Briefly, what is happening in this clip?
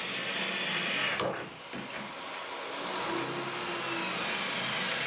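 Corded electric drill boring holes in a car's steel rocker panel.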